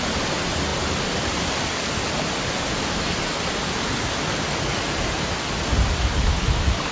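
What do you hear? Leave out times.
Steady rushing hiss of a shallow river's flowing water.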